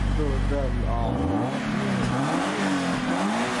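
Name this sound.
car engine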